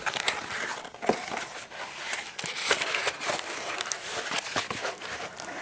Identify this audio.
Sound effects > Objects / House appliances
A recording of cardboard being handled and ripped. Recorded using Zoom F3. Rode NTG4. Dual Mono.
ripping, rustling, handled, ripped, cardboard, hands